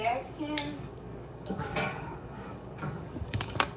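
Kitchen handling noise: scattered clicks and clatter of cookware and a food tray being handled, with a tight cluster of sharp clicks near the end. A voice is faintly heard in the first second.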